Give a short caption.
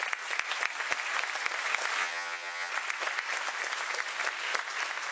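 Audience applauding: dense, steady clapping of many hands, starting abruptly just as it begins.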